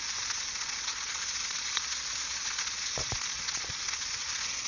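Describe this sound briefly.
Bone-in ribs frying in hot fat in a pan on a small camp stove: a steady sizzling hiss with scattered small pops of spatter.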